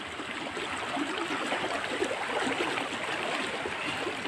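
Muddy floodwater flowing steadily and splashing around the legs of people wading through it knee-deep.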